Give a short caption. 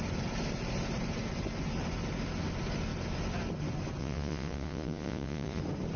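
Ferry boat's engine running steadily at cruising speed, a constant low drone, with water rushing past the hull.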